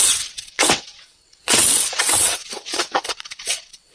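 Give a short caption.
An egrek, a long-poled harvesting sickle, pulled again and again against an oil palm's crown: irregular sharp clicks and cracks of the blade biting, with several longer rasping, tearing strokes as it saws through the fibrous stalk.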